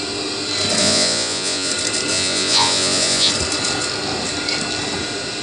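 Industrial lockstitch sewing machine stitching the front placket of a shirt, running in a short burst about a second in, with two sharp clicks later, over the steady hum of its motor.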